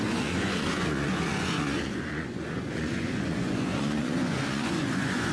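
Several motocross dirt bike engines revving together, their overlapping pitches rising and falling as the riders work the throttle.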